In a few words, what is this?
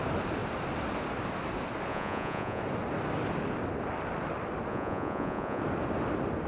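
wind noise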